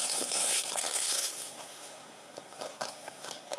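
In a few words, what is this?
shrink-wrap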